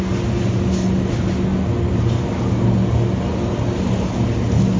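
Steady low machine hum of supermarket refrigeration and ventilation along the chilled produce shelves, with a few faint ticks and rustles.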